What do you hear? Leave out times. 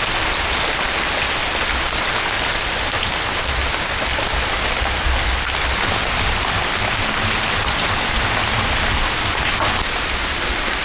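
Steady rain falling as it eases off, an even patter with a few sharp ticks scattered through it.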